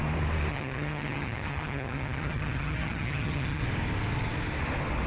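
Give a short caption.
City street traffic.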